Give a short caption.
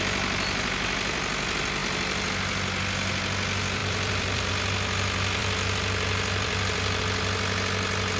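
JCB full-turn excavator's diesel engine idling steadily.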